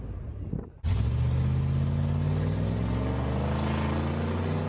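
Pickup truck's engine and exhaust under acceleration, heard from out the side window. The engine note drops away for a moment about a second in, then comes back suddenly and loud, and climbs in pitch.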